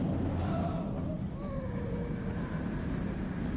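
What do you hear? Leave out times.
Wind buffeting the microphone and the rumble of a Mack Rides launched roller coaster train running at speed.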